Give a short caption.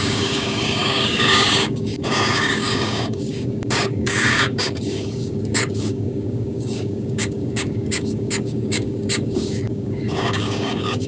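Black Sharpie permanent marker drawing on paper.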